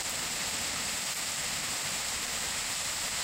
Hard rain and thunder
Thunderstorm with lightnings and heavy rain recorded in my garden at night
rain, lightning, thunder, thunderstorm